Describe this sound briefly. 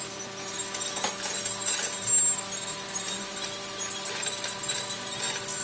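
Scattered metallic knocks and clinks from handling the rear wheel and axle parts of a scooter as the wheel is refitted onto its gearbox shaft.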